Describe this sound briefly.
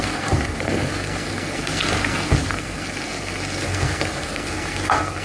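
Minced beef with onions and bell peppers frying in a nonstick pan, a steady sizzle.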